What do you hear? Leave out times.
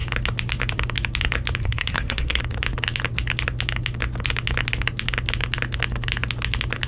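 Continuous typing on a gasket-mounted Jelly Epoch mechanical keyboard with a polycarbonate plate, lubed Durock POM switches and GMK keycaps: a poppy, muted clacking of keystrokes.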